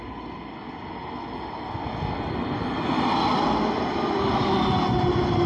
Sound effects > Vehicles
Sounds of a tram in wet, cool, and windy weather. Recorded using a mobile phone microphone, Motorola Moto G73. Recording location: Hervanta, Finland. Recorded for a project assignment in a sound processing course.
tram, drive